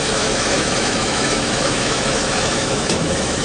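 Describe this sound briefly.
Water mixed with floor stripper rushing from a wall-mounted chemical dispenser's hose into a plastic mop bucket.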